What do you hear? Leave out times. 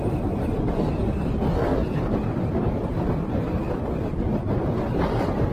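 Car driving: steady road noise, mostly low rumble of tyres and engine.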